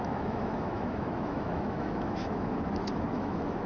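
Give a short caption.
Mercedes-AMG GLB 35 driving at a steady pace, heard from inside the cabin: an even hum from its 2.0-litre four-cylinder engine blended with tyre and road noise, with a few faint ticks.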